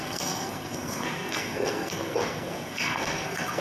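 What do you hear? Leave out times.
Close chewing and biting of a mouthful of rice and fried vegetables, with irregular soft clicks and crackles as fingers mix rice on a steel plate.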